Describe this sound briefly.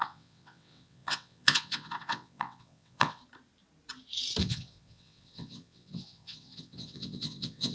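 Hand tools and small metal parts being handled: scattered clicks, taps and light scraping, with longer runs of rapid clicking and a few sharper knocks.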